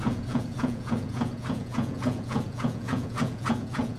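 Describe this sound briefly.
Sausage-stuffing machine running, pushing sundae filling through a metal nozzle into a pig-intestine casing.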